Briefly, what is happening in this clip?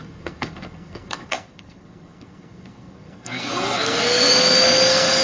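A few sharp clicks as the vacuum is handled.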